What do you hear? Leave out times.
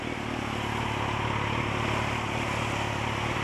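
Motorcycle engine running while riding.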